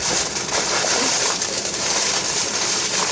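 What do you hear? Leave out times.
Clear plastic oven bag crinkling and rustling as it is gathered and twisted shut by hand.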